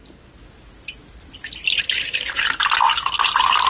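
Drink poured from a glass bottle into a ceramic mug: a few drips about a second in, then a splashing pour that grows louder.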